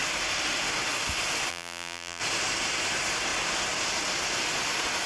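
Steady rush of a swollen, muddy river running high after a typhoon. A brief low thump sounds about a second in.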